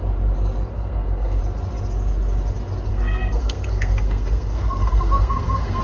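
A cat gives one short meow about three seconds in, over a steady low hum. Near the end comes a quick string of about five short, high calls.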